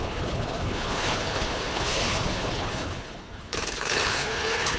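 Storm wind from Hurricane Irma, a steady rush heard from inside a small shed. About three seconds in it dips, then comes back suddenly and more directly once the door is open, with a few sharp clicks near the end.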